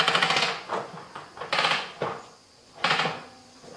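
Wall-mounted Flexzilla retractable air hose reel clicking rapidly as the hose is pulled out in three tugs, a quick burst of ratchet clicks with each pull. Another pull starts near the end.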